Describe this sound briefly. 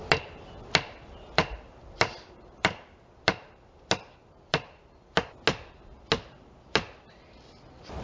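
A wooden stake being driven into the ground by repeated wood-on-wood blows.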